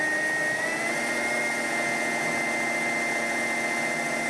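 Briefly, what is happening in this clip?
Milling machine's 600 W three-phase brushless motor whining steadily as a 3/16-inch drill bit bores at slow speed into a solid brass flywheel blank.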